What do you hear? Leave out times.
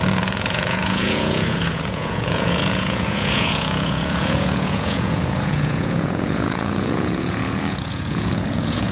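A procession of large touring motorcycles riding past one after another, their engines making a continuous low rumble, with the pitch rising and falling as each group of bikes accelerates and goes by.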